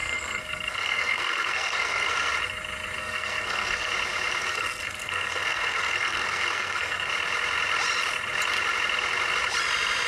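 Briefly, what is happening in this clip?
1/14-scale RC trucks and construction machines running: a steady high-pitched whine of electric motors and gearing.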